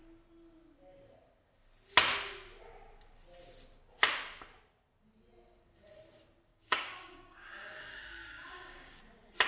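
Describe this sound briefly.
Kitchen knife slicing through fresh bamboo shoots onto a plastic cutting board.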